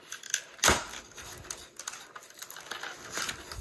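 One sharp knock about a second in, then faint scattered clicking and rustling as a cardboard box and its packaging are handled.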